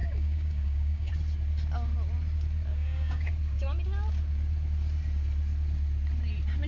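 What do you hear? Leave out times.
1977 Camaro Z28's 350 V8 running with a steady low rumble, heard from inside the cabin.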